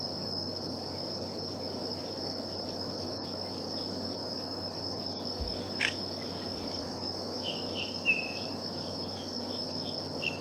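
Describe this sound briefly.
Steady insect chorus, a continuous high drone.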